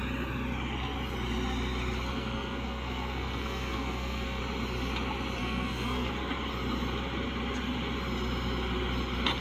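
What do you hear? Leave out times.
JCB 3DX backhoe loader's diesel engine running steadily under load as the backhoe digs and loads soil into a trolley, with a few short sharp knocks.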